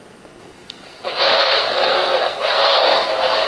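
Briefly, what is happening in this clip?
Hands handling a plastic fidget spinner and loose black rings on a wooden tabletop.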